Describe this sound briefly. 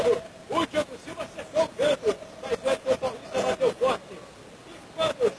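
Voice talking quietly in short bursts of syllables with brief pauses, too faint for words to be made out.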